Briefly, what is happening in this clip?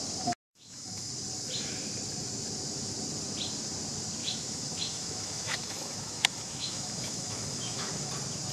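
Outdoor ambience: a steady high insect drone.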